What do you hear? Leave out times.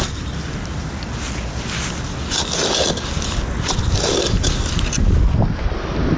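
A hand digging tool chopping and scraping into soil.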